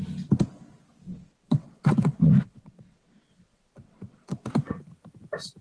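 Scattered light clicks and knocks at an irregular pace, clustered about two seconds in and again past the middle.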